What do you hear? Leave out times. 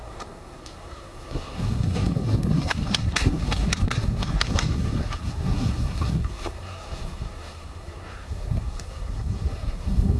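Irregular string of sharp gunshot-like cracks from toy guns firing, many in quick succession.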